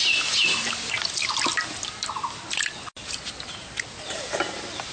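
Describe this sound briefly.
Water sloshing and dripping as hands rinse pieces of tilapia in a clay bowl, with small splashes and clicks as the fish is handled.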